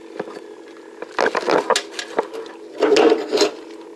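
Sink drain parts being handled: two quick clusters of sharp clinks and knocks, about one and a half seconds in and again about three seconds in, over a steady low hum.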